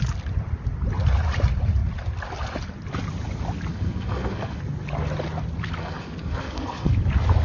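Wind buffeting the microphone in uneven gusts, easing in the middle and picking up near the end, with light splashing of shallow water around wading feet.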